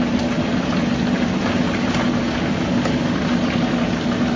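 Cabela's electric food dehydrator running: a steady fan whir with a constant low hum, which stops abruptly near the end.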